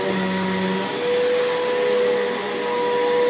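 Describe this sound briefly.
Bissell 6583 upright vacuum cleaner running on carpet: a steady motor whine under a rush of air, swelling and dipping as it is pushed back and forth.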